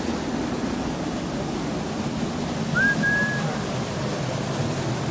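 Small waterfall plunging into a shallow rocky pool: a steady rush of falling water. About two and a half seconds in, a short high note rises and then holds for about half a second.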